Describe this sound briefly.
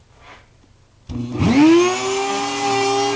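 A variable-speed rotary tool, used as a drive motor, spinning the rotor of a small generator.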